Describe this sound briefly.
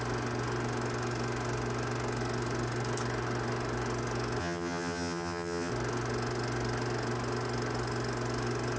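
Film projector running: a steady mechanical hum and whir from its motor and film mechanism, with an even hiss over it.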